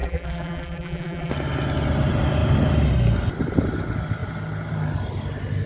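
Farm machinery engine running steadily with a low hum. It grows louder about two seconds in and eases back a little after three seconds.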